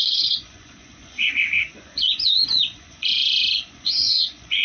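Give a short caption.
Caged lark singing.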